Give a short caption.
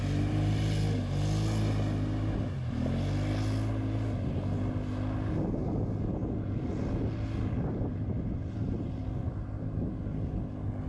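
Polaris Sportsman Highlifter ATV engine running under load while riding, revs rising and falling over and over.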